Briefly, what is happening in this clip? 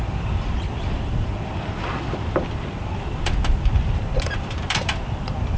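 Wind buffeting the microphone with a steady low rumble.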